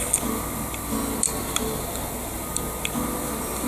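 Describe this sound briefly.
Small, irregular clicks and taps of fingers handling an RMZ City die-cast Lamborghini Murciélago pullback model car, metal body and plastic wheels and base knocking lightly under the fingertips.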